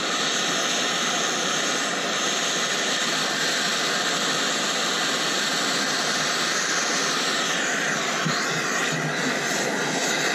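Handheld MAP gas torch burning with a steady hiss, its flame heating the corrosion-frozen bell of a Leslie RS3L train horn to free the seized threads.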